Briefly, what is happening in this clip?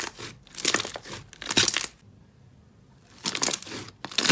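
Hands pressing and kneading slime, a sticky crackling in irregular bursts of many small clicks with short pauses between squeezes.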